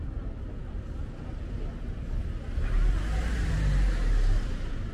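A motor vehicle passing close by on the street: a rush of engine rumble and tyre noise that swells about three seconds in and fades near the end, over a steady background of traffic.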